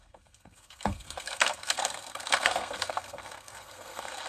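A knock about a second in, then a dense crackle and rattle: soil-and-perlite potting mix and loose stones tumbling out of a flexible plastic nursery pot onto a plastic tray as a plant is knocked out for repotting.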